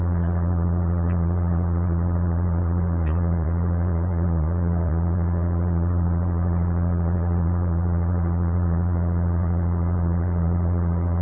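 Steady low drone of a ship's engine machinery, an even hum with a slight regular pulse in it. Two faint clicks, about one and a half and three and a half seconds in.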